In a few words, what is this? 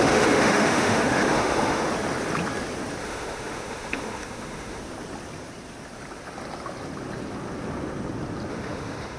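sea water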